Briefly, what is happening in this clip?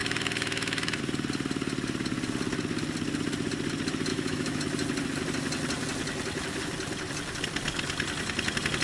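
Two-wheel walking tractor's single-cylinder diesel engine running under load as it hauls a loaded rice trailer through a muddy field.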